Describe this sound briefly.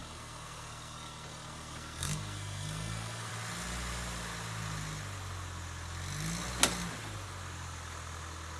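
1962 Land Rover Series 2A's 2.25-litre diesel engine pulling the truck slowly along in four-wheel low.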